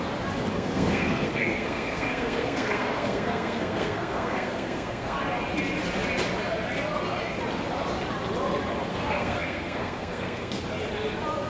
LA - union station, big hall; passengers and customers passing by, announcements;